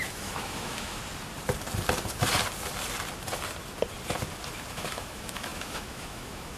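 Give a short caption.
A young chihuahua puppy's paws pattering and scratching on an absorbent puppy pad.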